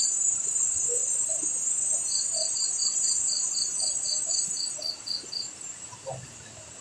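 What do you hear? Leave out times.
Night insects calling.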